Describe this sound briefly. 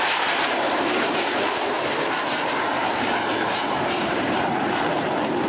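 Military fighter jets taking off and climbing out at full power, a loud continuous jet roar. Its tone sweeps slowly up and down as the aircraft move overhead and away.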